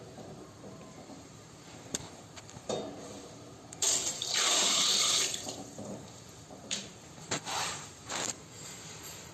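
A pour into a stainless steel pot of water, lasting about a second and a half, starting about three and a half seconds in. There are a few light knocks before and after it.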